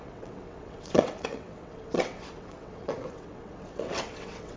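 A chef's knife cuts boneless chicken thighs into bite-sized pieces on a plastic cutting board. The blade knocks on the board four times, about once a second.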